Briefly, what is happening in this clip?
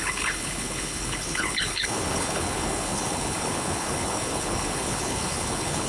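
Budgerigars give a few short, scattered chirps over a steady high hiss.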